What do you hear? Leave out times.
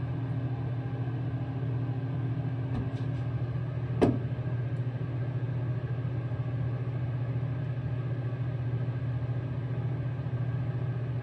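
Steady low mechanical hum, even throughout.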